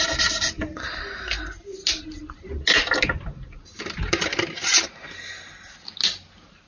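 Alcohol marker scribbling on paper in a short squeaky stroke, then a few sharp clicks and knocks as the marker and its cap are handled, the loudest about two and a half seconds in; another scribbling stroke starts at the very end.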